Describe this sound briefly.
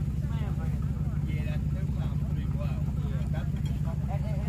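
Dodge Ram 1500 pickup's V8 engine running at steady revs with the truck stuck in a mud hole. Faint voices in the background.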